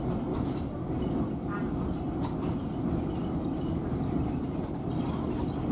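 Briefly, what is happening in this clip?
Cabin of a MAN NL330 Lion's City 12C city bus under way: the engine and drivetrain run with steady road and tyre noise.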